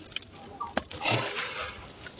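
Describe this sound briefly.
Hands squeezing and crumbling damp sand-cement chunks over a clay pot of water, making a dense, irregular gritty crackling. Crumbs and drips fall into the water in the pot.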